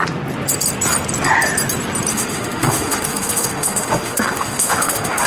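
A dog on a leash close by, making short sounds as it walks, with footsteps on a gravel path.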